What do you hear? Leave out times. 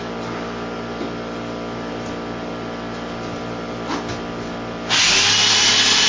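Electric drill boring into a concrete-block wall, run at full speed in two long stretches.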